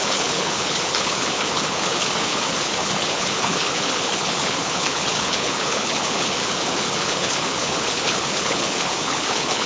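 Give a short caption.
Steady rain on a moving truck's cab, heard from inside: an even hiss with a few faint ticks of drops striking.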